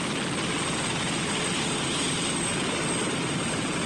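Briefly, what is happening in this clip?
Turbine helicopter running with rotors turning: a steady rotor and engine noise with a high turbine whine.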